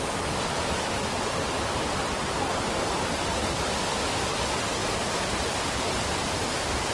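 Steady rush of water from a tall waterfall and the rapids of the rocky stream below it.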